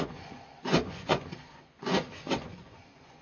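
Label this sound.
knife cutting wood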